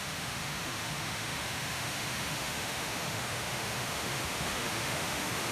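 Steady rush of a waterfall cascading into a pool, slowly growing louder.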